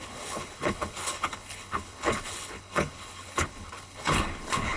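Hands pressing and knocking on a plastic car armrest console housing to seat its clips: a string of about eight sharp knocks and clicks, the two loudest coming close together near the end.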